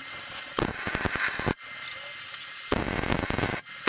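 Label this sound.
MIG welder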